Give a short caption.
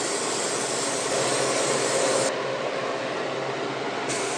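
Airbrush spraying paint in a spray booth, with the booth's exhaust fan running.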